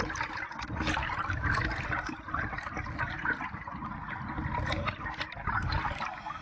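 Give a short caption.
Scuba regulator breathing underwater: long exhalations of bubbling and gurgling, broken a couple of times by a short hissing inhalation.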